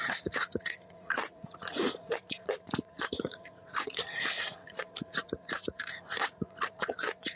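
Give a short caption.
Close-miked chewing and crunching of food, a quick, irregular run of sharp crunches and wet mouth sounds, over a faint steady hum.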